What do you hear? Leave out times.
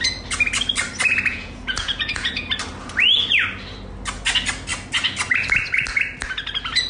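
White-eared bulbul (Iraqi bulbul) singing.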